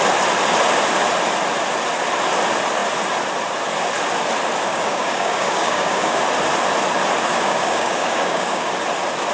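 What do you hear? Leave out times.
Heavy rain from a thunderstorm falling steadily, an even hiss that swells and eases slightly over time.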